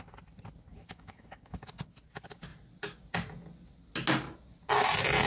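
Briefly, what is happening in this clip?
Small clicks and taps of a screwdriver working the screws of a plastic laptop base cover and of hands handling the case.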